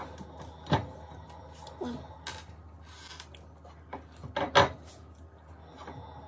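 A banana being bitten and nudged around a ceramic plate with the mouth, no hands: a few sharp knocks of the plate and fruit against each other and the countertop, the loudest right at the start and about four and a half seconds in, between soft rubbing and scraping.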